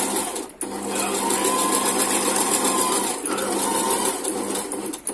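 Electric household sewing machine stitching at a steady speed, a continuous whir over a low hum, with a short stop about half a second in and brief dips later on. At the start it is backstitching, the reverse sewing lever held down.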